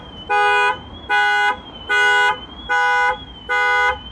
Sound effects > Vehicles
The sound of a car alarm. Recorded in West London on the 6th of September 2025 using a Google Pixel 9a phone. I want to share them with you here.